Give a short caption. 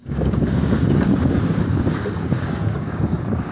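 Strong wind buffeting the microphone, with water rushing past the hull of a boat under way on choppy water.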